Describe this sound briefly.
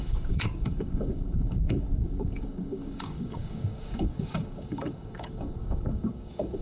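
Water slapping against a small fishing boat's hull with a low, uneven rumble, and scattered light clicks and knocks from gear on board.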